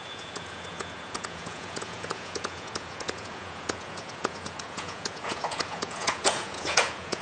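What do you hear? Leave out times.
Irregular clicks and knocks of someone moving about a room.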